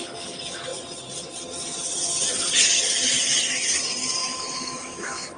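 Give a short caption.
150-grit abrasive paper hissing against a wooden spindle spinning on a wood lathe, pressed on and eased off several times.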